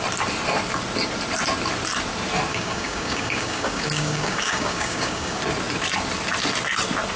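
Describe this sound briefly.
A person chewing and biting pizza, close-miked.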